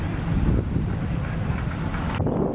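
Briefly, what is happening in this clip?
Wind buffeting the camera microphone outdoors, a steady low rumble, with faint voices in the background.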